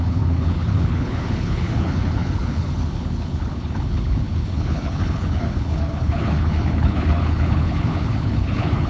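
Steady low rumble of diesel trucks and construction machinery running.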